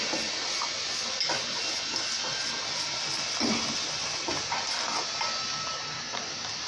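Oats cooking in water in a steel pot, giving a steady hiss, while a spoon stirs them and clicks and scrapes against the pot now and then.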